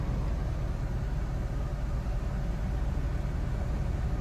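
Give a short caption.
Semi truck's engine and road noise heard from inside the cab while driving on a snow-covered highway: a loud, steady drone.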